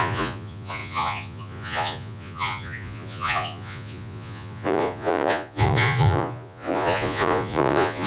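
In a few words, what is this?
liquid splashing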